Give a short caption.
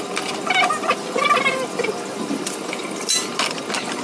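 Scattered sharp clicks and knocks of a scooter's plastic body panels being handled and pressed into place.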